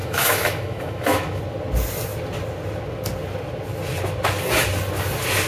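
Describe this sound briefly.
Handling noises from unpacking an air fryer: short rustles of packaging and cardboard.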